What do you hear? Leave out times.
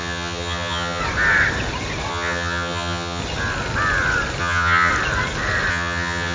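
Baya weavers chattering.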